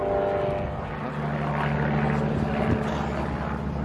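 A motor engine running steadily nearby, a hum with a higher tone in the first second that gives way to a lower, stronger drone about a second in.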